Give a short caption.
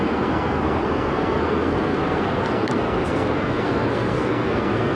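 Steady rushing noise of the flooded Skeena River running fast in high water.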